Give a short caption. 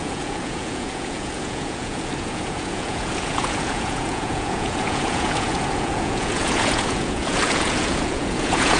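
Floodwater rushing and sloshing.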